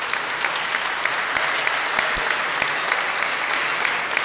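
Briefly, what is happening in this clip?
Audience applauding.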